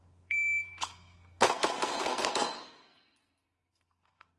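A shot timer's start beep, then six rapid shots from a 9mm Glock 45 MOS pistol fired in about a second: a Bill drill from the draw, timed at 2.05 seconds from beep to last shot.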